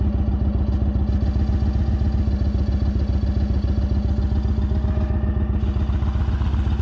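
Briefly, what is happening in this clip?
2013 Yamaha Raider SCL's 1,854 cc air-cooled V-twin idling steadily through a Cobra full exhaust, with a fast, even pulse.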